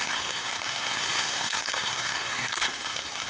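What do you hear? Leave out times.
Steak and rice sizzling in a frying pan on a backpacking gas stove, a steady crackling hiss.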